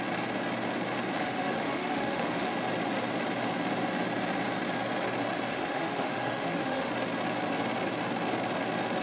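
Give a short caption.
Manual engine lathe running steadily under power feed during a single-point threading pass, a carbide threading insert taking the first cut, about 10 thousandths deep, on a shock shaft.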